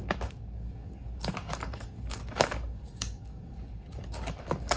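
Clear plastic binder sleeve pages loaded with photocards crinkling and rustling as they are flipped by hand, with scattered sharp ticks; the loudest tick comes about two and a half seconds in.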